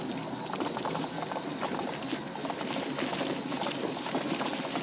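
Electric mobility scooter rolling over a rough dirt trail, its wheels and body rattling with a run of irregular knocks and crunches.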